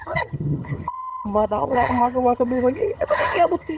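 A short, steady censor bleep about a second in, cutting into the audio. Before and after it come loud, wavering, honk-like vocal cries.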